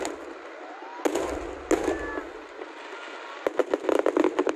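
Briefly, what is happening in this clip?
A fireworks display.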